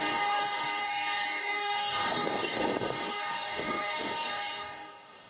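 Diesel locomotive horn sounding one long, steady blast that fades out about five seconds in, with some low rumble and knocks underneath.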